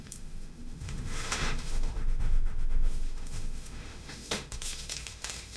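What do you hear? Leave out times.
Tissue pattern paper and dotted pattern paper rustling and crinkling as they are handled and rulers are moved across them.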